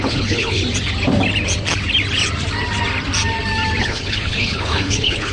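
Many caged budgerigars chirping and chattering together in a dense, continuous twitter, with a held whistle about halfway through. A steady low hum runs underneath.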